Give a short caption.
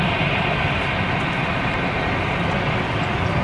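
Airbus A340-300 on final approach.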